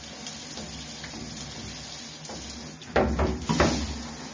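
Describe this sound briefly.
Handheld shower spraying water onto a sneaker and the shower tray, with scattered clicks and taps as the shoe is rubbed underfoot.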